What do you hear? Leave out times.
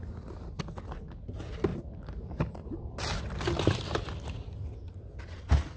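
Cardboard box being handled and set down on grass.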